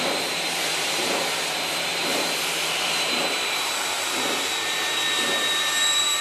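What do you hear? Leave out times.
DS A450 automatic aluminum cutting machine's saw blade cutting through a hollow aluminum tube: a loud steady whine with high ringing tones over a rushing noise.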